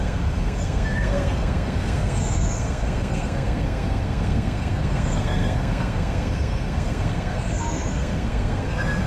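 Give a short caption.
Loaded coal hopper cars rolling slowly across a steel railroad bridge: a steady rumble of wheels on rail, with brief high squeaks now and then.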